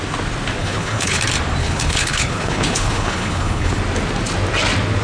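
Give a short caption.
Outdoor street ambience: a steady low rumble with a handful of sharp clicks and taps scattered through it.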